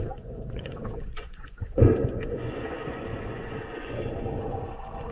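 Muffled underwater noise picked up by a camera in a waterproof housing: a steady low rumble and hum of water, with a few faint clicks.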